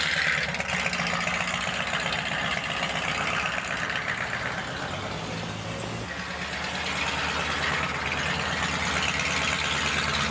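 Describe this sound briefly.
Car engine accelerating.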